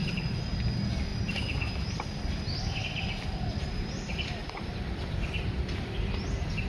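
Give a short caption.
Birds calling.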